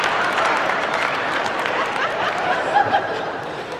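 Theatre audience laughing and applauding, dying down gradually.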